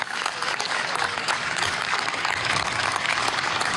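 People applauding: steady, dense clapping that holds until speech resumes.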